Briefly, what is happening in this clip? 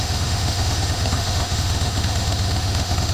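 Engine running steadily with a constant note.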